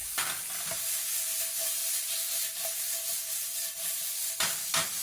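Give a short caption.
Shrimp sizzling in a frying pan as the pan is shaken and tossed.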